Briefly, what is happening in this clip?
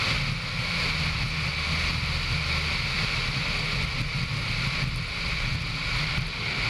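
Racing powerboat running at speed, heard on board: a steady, heavy engine drone mixed with wind buffeting the microphone and water rushing past the hull.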